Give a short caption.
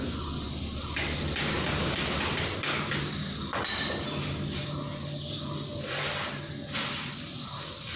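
Small hand tool scraping and knocking in a tray of soil, compost and sand mix.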